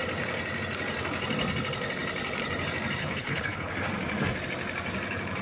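Fishing boat's engine running steadily, with a fast, even mechanical chatter.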